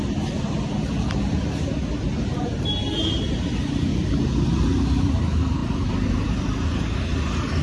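Road traffic on a city street: a steady low rumble of passing vehicles, with a brief high squeak about two and a half seconds in.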